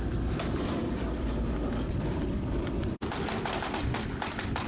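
Low drone of a B-17 Flying Fortress's radial engines passing overhead, mixed with scattered gunfire. About three seconds in, an abrupt cut to rapid gunfire of blanks from rifles and machine guns.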